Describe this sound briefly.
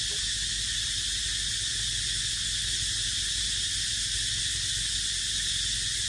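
A loud chorus of cicadas buzzing in one steady, unbroken high-pitched drone.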